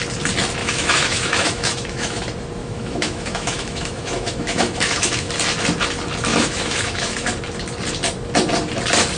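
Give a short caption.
Old plastic covering film being pulled and torn off an RC airplane's tail by hand: an irregular run of crackles and crinkles, over a faint steady hum.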